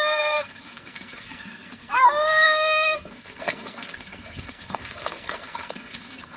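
Tabby cat giving two long, loud meows that sound like 'Raúl' while being washed. The first ends just under a second in, and the second starts about two seconds in and lasts about a second. Each rises at the start and then holds one pitch. Water splashes in a plastic bucket between and after the calls.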